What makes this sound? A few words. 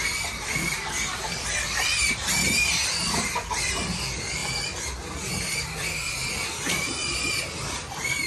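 pig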